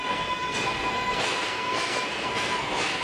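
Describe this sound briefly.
New York City subway train running past.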